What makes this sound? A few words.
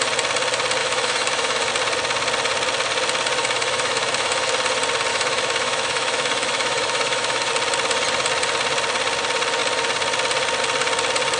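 machine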